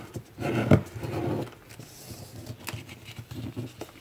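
Sheet of origami paper being folded and creased by hand, the corners brought in to the centre, with soft rustling and a few sharp crinkles. A brief low murmur is heard about a second in.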